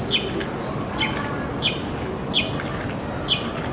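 A bird chirping repeatedly: about five short, falling notes, one every half second to a second, over a steady outdoor background hiss.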